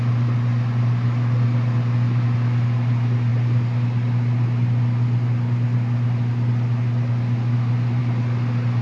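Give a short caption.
Steady low hum with a faint hiss behind it, unchanging throughout; no other sound.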